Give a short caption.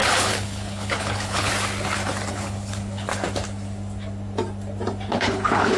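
Plastic packaging crinkling and rustling in long stretches, with scattered sharp clicks and knocks of hard plastic filter parts being handled.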